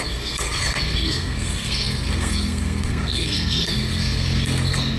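Metal spatula scraping and tapping against a nonstick frying pan while stirring egg into rice, with several sharp clicks as it knocks the pan and squeaky scraping between them.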